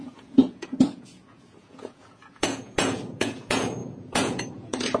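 Metal engine parts struck with a hammer: a few light taps in the first second, then about eight sharper, louder blows with a short metallic ring after each.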